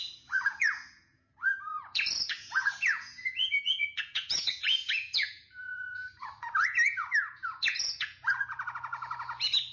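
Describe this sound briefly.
White-rumped shama (murai batu) singing.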